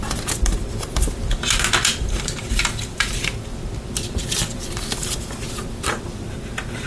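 A paper lyric sheet and a plastic CD jewel case being handled: light paper rustles and a scatter of soft plastic clicks and taps, thickest about two seconds in.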